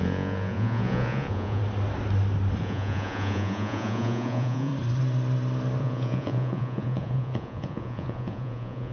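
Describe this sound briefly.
Cars accelerating hard away one after another, engines revving up through the gears, the pitch climbing and dropping back at each shift.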